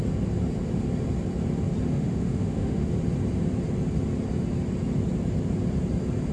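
Cabin noise inside an Airbus A350-900 in its climb after takeoff: a steady, loud low roar of the Rolls-Royce Trent XWB engines and airflow, with a faint steady hum of tones over it.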